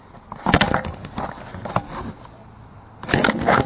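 Plastic handling noise from a toy foam-dart blaster held close to the microphone: a sharp click, then a few lighter knocks, and a louder rattling scrape near the end.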